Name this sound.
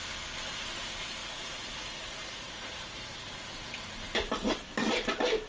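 wok stir-fry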